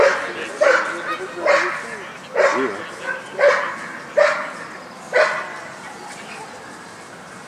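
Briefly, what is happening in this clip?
A dog barking repeatedly.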